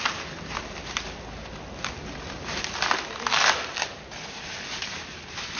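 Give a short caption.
Plastic packing film crinkling and rustling as it is cut and pulled off a stretched canvas: a string of short crackles.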